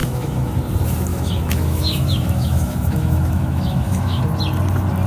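Small birds chirping in short, repeated high notes over a steady low rumble, with a few faint clicks.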